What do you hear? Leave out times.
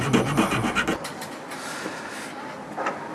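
Hand file rasping in short repeated strokes across the fan blades of a protein skimmer pump's needle-brush impeller, thinning them down.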